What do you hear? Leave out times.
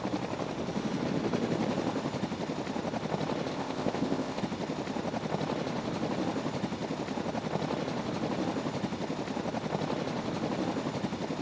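Chinook tandem-rotor helicopter running, a steady rapid beat of rotor-blade pulses.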